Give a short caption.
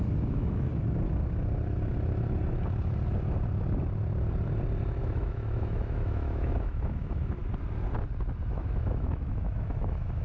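Steady wind rush on the action camera's microphone aboard a moving Peugeot Métropolis three-wheeled scooter, over the scooter's single-cylinder engine, whose pitch rises and falls with the throttle.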